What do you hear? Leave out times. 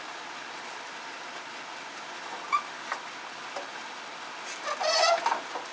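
Curry simmering in a pot on a gas burner, a steady hiss.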